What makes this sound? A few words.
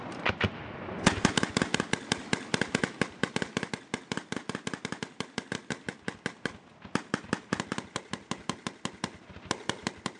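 gunfire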